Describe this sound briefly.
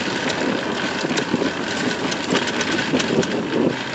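Sherco 300 SE Factory's 300 cc two-stroke single running at low revs while the bike rolls down a rocky dirt track, with frequent sharp clicks and clatter from stones and the chassis.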